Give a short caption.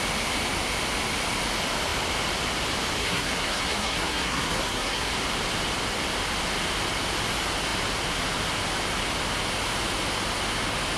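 Steady rush of wind over a wing-mounted camera, with the Rotax 447 two-cylinder two-stroke engine of a Mini-Max 1600R ultralight running underneath in flight. The noise holds even throughout, with no change in level.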